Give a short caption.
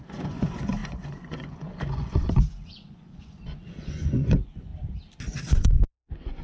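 Dry leaves and twigs rustling and crackling as a handheld camera moves through a leaf-strewn flower bed, with scattered sharp crackles throughout.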